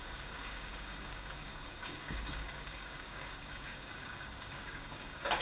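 Soaked rice sizzling in hot oil with cumin and whole spices in a pot, a steady low hiss. A brief louder sound comes near the end.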